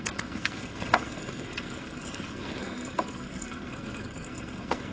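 Boat's outboard motor idling steadily, with a few sharp knocks about one, three and five seconds in.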